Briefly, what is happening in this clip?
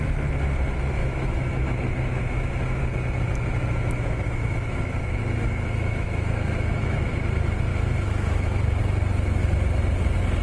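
Honda PCX160 scooter's single-cylinder four-stroke engine running steadily while riding.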